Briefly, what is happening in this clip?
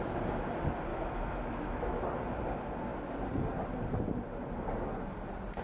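Docklands Light Railway train running into a station and slowing, its motor whine falling steadily in pitch over the wheel and rail rumble.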